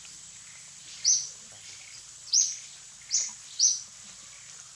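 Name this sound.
bird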